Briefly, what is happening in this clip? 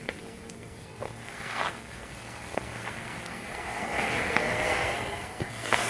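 Mostly quiet: faint rustling and handling noise with a few soft clicks, heard over a low steady hum.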